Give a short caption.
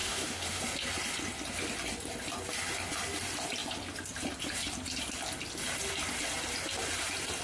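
Water poured in a steady stream from a plastic jug into a pressure cooker pot, splashing onto pieces of liver and onion.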